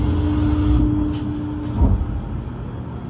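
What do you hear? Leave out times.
Osaka Metro New Tram, a rubber-tyred automated guideway train, running, heard from inside the front of the car as a steady low rumble.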